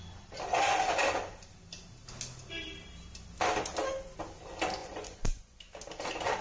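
Mustard seeds spluttering in hot oil in an aluminium pressure cooker: scattered crackles and pops against the pot, the sharpest about five seconds in. The spluttering shows the tempering oil is hot and ready for the onions.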